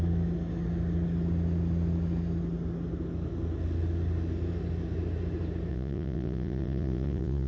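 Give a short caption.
Loud, steady in-flight cabin drone of a small passenger plane's engines.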